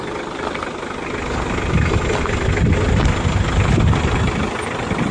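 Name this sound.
van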